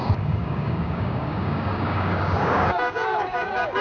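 Road traffic driving past: a car's engine and tyre noise swell as it passes, loudest about two and a half seconds in. It then gives way abruptly to the overlapping voices of a marching crowd.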